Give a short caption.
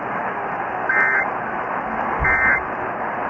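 Emergency Alert System weekly test data tones from KDKA 1020 AM, heard through a portable radio's speaker over steady AM static.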